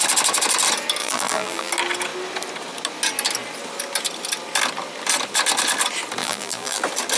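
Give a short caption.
Hand ratchet clicking in quick bursts of rapid clicks with short pauses between, as nylon lock nuts are run down onto bolts; the nylon insert's drag makes the ratchet necessary.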